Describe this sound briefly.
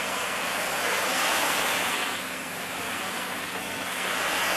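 Sea waves washing.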